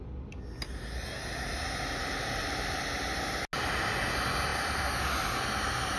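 Heat gun switched on with a click about half a second in, its fan rising to a steady blowing hiss on its highest setting as it shrinks adhesive-lined heat-shrink tubing onto a crimped battery-cable terminal. The sound cuts out for an instant a little past the middle.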